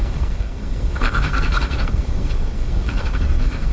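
Mechanical pencil scratching across textured watercolour paper in short, light sketching strokes. There are two bursts of scratching, about a second in and again near the end.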